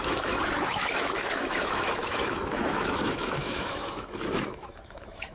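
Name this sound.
water splashing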